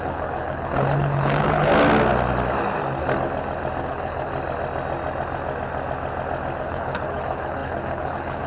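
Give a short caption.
6820 tractor engine running loudly.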